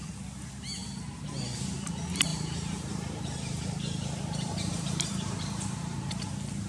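A few short, high chirping animal calls about a second in, over a steady low hum, with a few scattered clicks.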